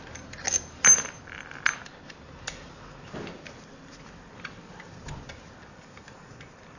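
Scattered light metallic clinks and taps of small hand tools and steel bolts being handled and set down on a stone worktop while a pump head is unbolted with an Allen key, the sharpest clinks about one to two seconds in.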